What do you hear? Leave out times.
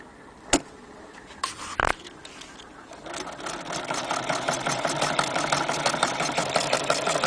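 Antique Victorian hand-crank sewing machine stitching denim.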